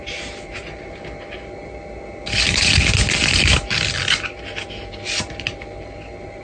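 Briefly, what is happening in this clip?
Playing cards being handled and flourished: a few sharp card snaps and light ticks.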